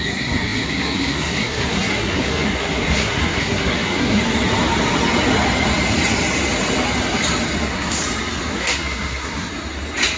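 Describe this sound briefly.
London Underground S Stock electric train pulling away along the platform, its motors whining and wheels running over the rails, loudest as the rear car passes.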